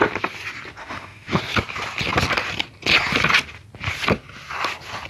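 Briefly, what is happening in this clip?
Irregular rustling, scraping and clicking handling noise: paper pages of a book and a hand-held phone being moved close to its microphone.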